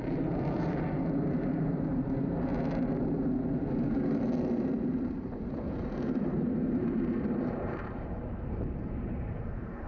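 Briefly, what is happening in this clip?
Jet noise from Blue Angels F/A-18 Super Hornets flying overhead.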